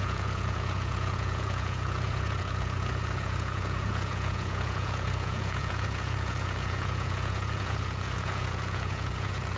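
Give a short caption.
Swaraj tractor's diesel engine running steadily under load as it drives a rotavator through a flooded paddy field, with a steady hiss over the engine hum. The sound fades slightly as the tractor moves away.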